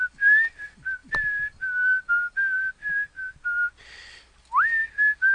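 A man whistling a tune in short notes, with a quick upward slide into a note about four and a half seconds in and breaths between phrases. A light knock comes a little under one and a half seconds in.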